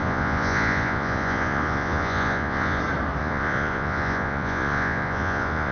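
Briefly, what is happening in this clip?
A colony of crows cawing, many calls overlapping without a break, over a steady low hum in the background.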